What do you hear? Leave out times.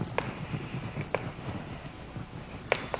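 Chalk writing on a blackboard.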